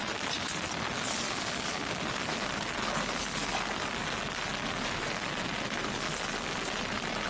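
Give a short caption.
Steady rushing hiss of floodwater flowing down a narrow canal.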